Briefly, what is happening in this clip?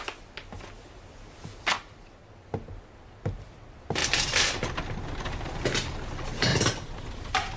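A metal pan and dishes clinking and clattering as goods are handled at a shop counter.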